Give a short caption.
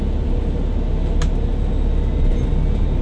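Cabin noise of a 2013 New Flyer XDE40 diesel-electric hybrid bus (Cummins ISB6.7 engine with BAE Systems HybriDrive) under way.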